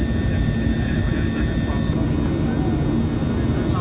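Jet airliner cabin noise in flight: a loud, steady rumble of engines and airflow with a faint steady hum above it.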